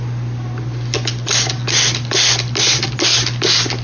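Spray bottle misting: a rapid run of short spritzes, about three a second, starting about a second in.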